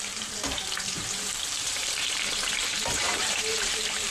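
Peppers sizzling and crackling in hot oil in a nonstick frying pan as pieces are lifted out, with a cooking utensil knocking against the pan twice, about a second in and again about three seconds in.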